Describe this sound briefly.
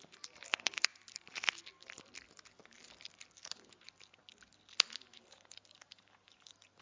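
Tabby cat eating chunks of raw meat right at the microphone: wet chewing with irregular sharp crunches and clicks as it bites and tears, a few much louder than the rest.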